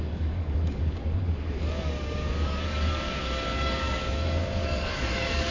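Four-motor RC air boat's electric motors and propellers whining. The pitch rises about one and a half seconds in as the boat speeds up, then holds steady over a constant low rumble.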